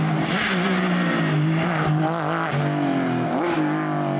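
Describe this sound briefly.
Rally car engines revving hard through the gears as the cars pass.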